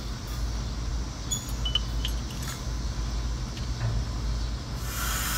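A low steady rumble with a few faint metallic clinks, from a railroad worker at the coupler between two steel-coil cars where a knuckle broke. A steady hiss starts near the end.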